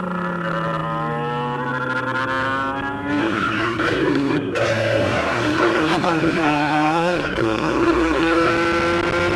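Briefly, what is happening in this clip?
Kawasaki ZX-25R's inline-four engine revving hard under acceleration.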